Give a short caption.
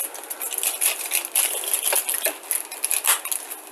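Clear plastic bags holding plastic model-kit sprues crinkling and crackling as they are handled, in irregular bursts.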